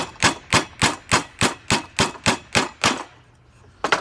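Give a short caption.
Claw hammer driving a nail through rope into a wooden block.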